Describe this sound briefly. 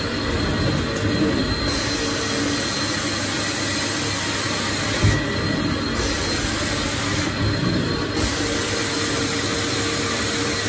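Carpet extraction machine's vacuum motors running steadily while the cleaning wand is drawn across the carpet, spraying and sucking up water.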